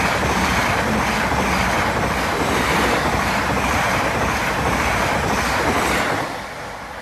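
Greater Anglia Class 745 electric multiple unit passing close by: a loud, steady rush of wheels on rail that comes in suddenly and falls away about six seconds in as the train goes by.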